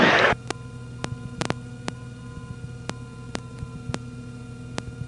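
Steady electrical hum of several fixed tones in the cockpit headset audio, with faint, irregular ticks every few tenths of a second; the engine itself is barely heard.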